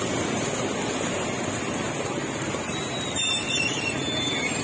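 Steady, low rumbling street background noise, like road traffic passing a market stall.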